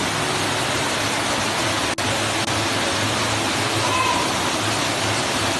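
Muddy floodwater pouring in through an open doorway and flowing through a house: a steady, loud rush of water.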